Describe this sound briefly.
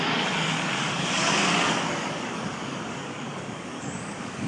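City street traffic running steadily.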